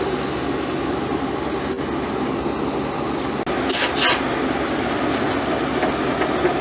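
Two short hisses of aerosol brake cleaner being sprayed, about four seconds in, over a steady low hum.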